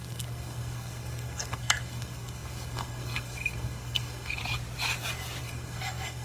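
Hands mixing flour, oil and warm milk into a soft bread dough in a glass bowl: faint squishing and rustling with soft clicks against the glass, two sharper ticks among them. A steady low hum runs underneath.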